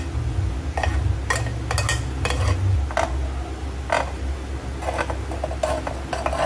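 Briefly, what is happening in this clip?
Knife scraping and tapping against the nonstick waffle plates of a sandwich maker while spreading butter.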